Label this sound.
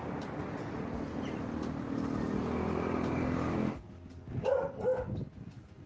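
vehicle engine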